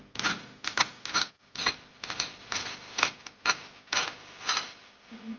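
Hand tools scraping and tapping against stone and mortar in an irregular run of short, sharp strokes, about three a second, stopping about four and a half seconds in.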